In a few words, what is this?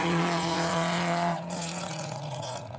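car engine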